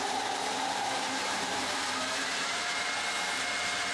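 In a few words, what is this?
wood lathe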